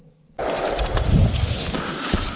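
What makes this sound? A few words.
grass rustling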